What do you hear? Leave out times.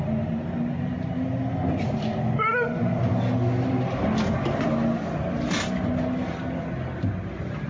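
Steady low drone of racing car engines heard inside a pit garage, with a few sharp knocks and clatters scattered through it.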